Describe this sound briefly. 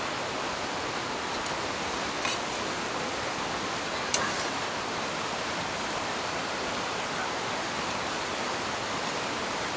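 Steady rushing water noise throughout.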